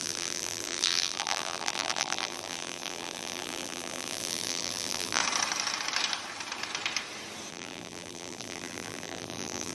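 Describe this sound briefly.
Pneumatic impact wrench hammering in about four short bursts on the nuts of a steel flange, over a loud, steady machinery noise.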